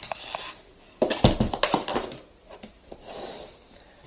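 Handling noise: the plastic body of a Makita backpack vacuum and its harness straps knocking as the unit is set down on a table, with a dull thump about one and a half seconds in, then light rustling.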